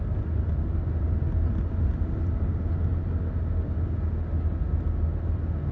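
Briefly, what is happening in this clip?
Car driving along a paved road, heard from inside the cabin: a steady low rumble of engine and tyres, with a faint engine hum that drifts slowly up and down in pitch and an occasional faint tick.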